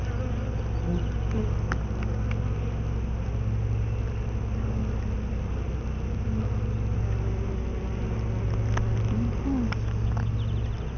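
Many honeybees buzzing at a hive entrance: a steady low hum, with single bees passing close now and then.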